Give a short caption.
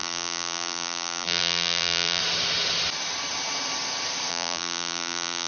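Angle grinder running with a wheel pressed against the steel blade of a coconut opener to finish it.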